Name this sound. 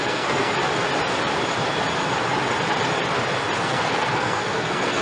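ship engine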